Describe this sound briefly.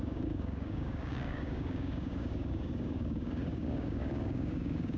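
Dirt bike engine ridden hard, revving up and falling back again and again through the corners and straights, heard up close from a helmet-mounted camera.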